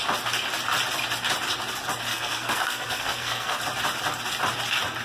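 Water sloshing inside a plastic soda bottle being shaken hard while hooked to a CO2 carbonator line, so that the water absorbs the gas. A rapid, crackly rush that stops near the end.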